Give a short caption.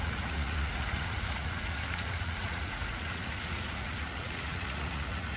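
Steady splashing of a large public fountain over the low rumble of city traffic.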